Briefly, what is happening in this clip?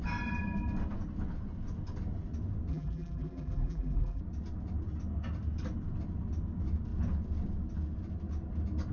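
Tram running along the rails with a steady low rumble from its motors and wheels, and scattered sharp clicks over rail joints.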